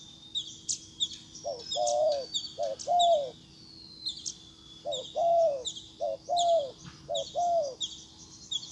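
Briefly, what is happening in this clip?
Spotted dove cooing in short repeated phrases, in several runs with pauses.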